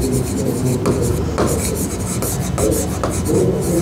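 A pen writing on a whiteboard: faint, short strokes and scratches as words are written out.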